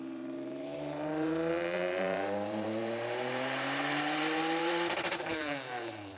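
Turbocharged Honda J35 V6 stroker engine pulling at full throttle on a chassis dyno: the revs climb steadily through a gear for about five seconds, with a high whine rising with them. Then the throttle closes with a short burst of noise and the revs fall away. This is the final dyno pull, which made 620 wheel horsepower at 15 pounds of boost.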